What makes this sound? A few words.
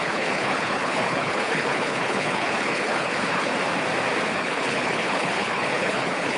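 water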